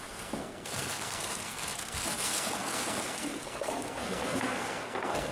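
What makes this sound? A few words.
plastic bag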